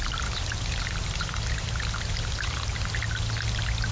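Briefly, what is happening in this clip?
Bubbler water feature running: water welling up and splashing in a steady patter of small drips and burbles, over a steady low rumble.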